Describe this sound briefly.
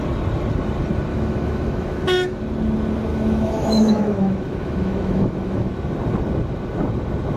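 Highway traffic noise with vehicles passing, and short horn toots now and then.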